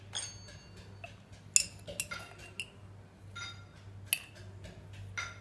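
Several sharp, scattered clinks of a spoon against a salt container and the steel pressure cooker as salt is scooped and added to raw rabbit meat, some ringing briefly. A low steady hum sits underneath.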